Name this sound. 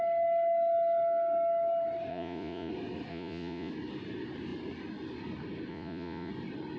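train horn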